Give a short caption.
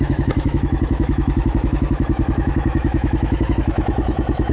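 Honda XL600R's single-cylinder four-stroke engine running under way.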